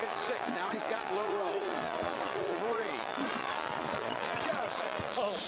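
Arena crowd voices and noise during live college basketball play, with a basketball bouncing on the hardwood court, heard through an old TV broadcast recording.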